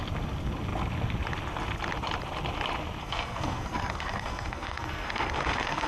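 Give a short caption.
Hardtail mountain bike ridden fast on dry singletrack.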